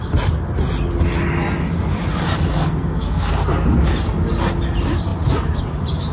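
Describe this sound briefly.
Microfiber towel rubbing over a textured plastic car door panel, wiping in protectant dressing: an uneven run of short scuffs and swishes. A low steady hum sits underneath.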